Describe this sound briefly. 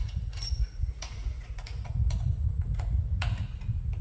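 Irregular clicks and metal clinks of hand tools and bolts as a Holley Sniper EFI throttle body is unbolted and lifted off the intake manifold.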